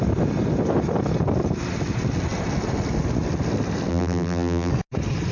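Small 70cc single-cylinder motorcycle running along at riding speed, with wind buffeting the microphone. The sound drops out for a split second near the end, then carries on.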